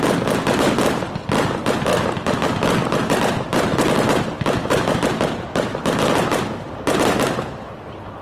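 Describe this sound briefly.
Aerial fireworks bursting overhead.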